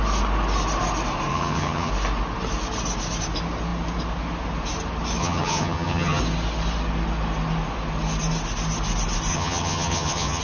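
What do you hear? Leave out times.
Charcoal stick scratching across drawing paper in repeated shading strokes, laying in a dark tone.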